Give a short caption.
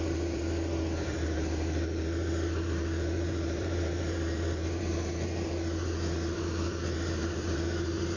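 Heavy construction machine's diesel engine running at a steady speed, a constant low drone with no change in pitch or load.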